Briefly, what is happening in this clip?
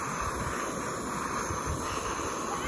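Fire-Maple Fixed Star 2 integrated canister stove burning with a steady hiss as it heats a liter of water in its pot, with wind rumbling on the microphone.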